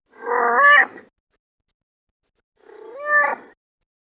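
A calico cat meowing twice, close up: a louder meow that rises in pitch at its end, then a second, quieter one about two seconds later.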